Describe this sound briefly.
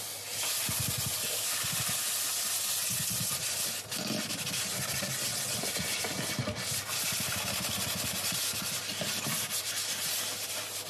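Rubbing and scrubbing against a surface during kitchen cleaning, a continuous scratchy friction sound. A few sharp knocks break into it.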